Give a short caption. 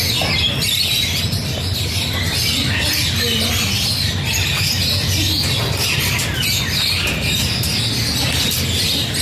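Birds chirping and tweeting continuously, a dense chatter of many short, high calls.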